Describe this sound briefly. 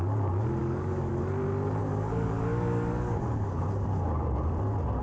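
Dirt late model race car's V8 engine heard from inside the cockpit at racing speed.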